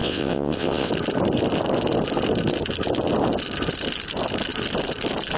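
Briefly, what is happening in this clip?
Bicycle on the move, heard from a camera clipped to the bike.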